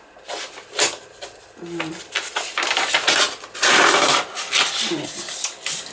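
Stiff handmade paper being pulled up against a metal deckle-edge ruler and torn: sharp crackles near the start and about half a second in, then rough rustling and a longer tearing rasp about three and a half seconds in. The fibrous handmade paper does not tear cleanly along the ruler.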